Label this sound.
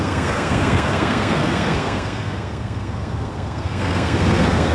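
ocean waves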